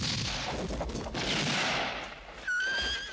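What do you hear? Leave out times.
A sudden, loud burst of gunfire with echoes.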